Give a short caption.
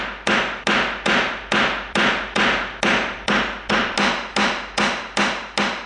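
Hammer blows on metal.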